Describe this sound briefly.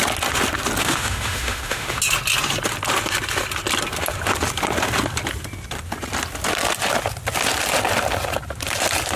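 Foil food pouch crinkling and rustling in irregular bursts as it is handled and tipped over a pot.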